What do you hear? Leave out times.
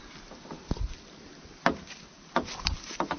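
Scattered light clicks and knocks.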